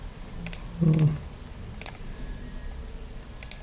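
A handful of sharp computer mouse clicks, single and in quick pairs, spread over the few seconds as tiles of an image captcha are selected. There is a brief low vocal sound from a person about a second in.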